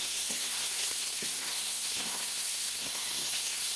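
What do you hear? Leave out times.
Grated carrot and beetroot sizzling in hot oil in a kadai, a steady loud hiss.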